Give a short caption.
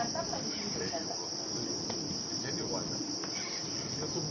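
Steady, high-pitched drone of a chorus of insects, unbroken and even in level.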